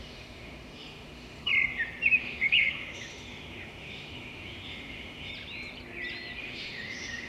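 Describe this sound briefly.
Birds chirping in several bursts of quick, high calls over a faint steady background noise.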